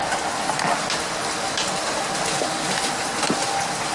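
Rain: a steady soft hiss with separate drops tapping sharply on a hard surface at irregular moments, roughly one a second.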